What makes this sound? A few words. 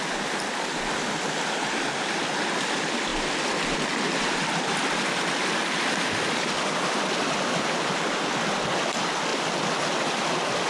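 stream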